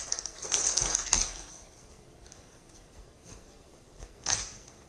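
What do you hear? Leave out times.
Footsteps crunching through crusted snow.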